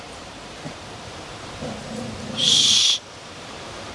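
A person's short low hoot about two seconds in, then a loud, sharp hiss lasting about half a second that cuts off suddenly, like a forceful breath through the teeth, over a steady rushing background.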